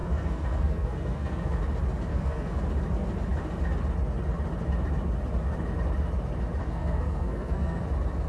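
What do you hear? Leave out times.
GE diesel-electric locomotives idling on a fueling siding: a steady low rumble.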